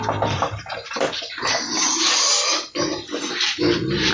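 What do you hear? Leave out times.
A young pig snuffling and grunting as it eats dry feed off a concrete pen floor.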